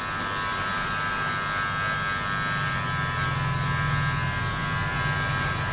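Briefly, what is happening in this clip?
Steady buzzing hum of a small battery-powered vibrating massage pen held against the eye area.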